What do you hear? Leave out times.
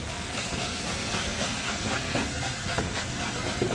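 Three-cylinder Peppercorn A1 steam locomotive 60163 Tornado working hard at the head of its train, its exhaust beat heard from a coach window, mixed with the steady rumble and clickety-clack of the carriage wheels on the rails.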